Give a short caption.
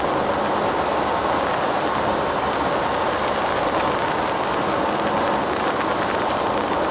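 Steady drone of a coach's engine and tyres heard from inside the cabin while the limousine bus drives along.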